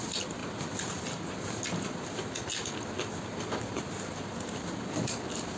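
Close-miked eating by hand: soft chewing and mouth sounds with scattered sharp clicks, the loudest nearly three seconds in, as rice is mixed and scooped from a steel plate.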